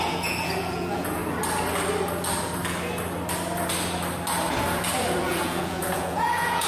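Table tennis ball clicking off rubber paddles and the table in rallies, a series of short sharp pings with brief gaps, over voices in the hall.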